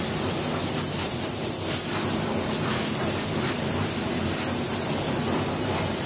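Steady, high hiss of compressed air from an air gun, starting abruptly just after the start. It comes as a primed piece is prepped for its final coat of finish.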